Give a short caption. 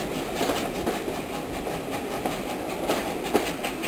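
Passenger coaches rolling over the rail joints, a regular clickety-clack of wheel clicks that slowly fades as the train draws away.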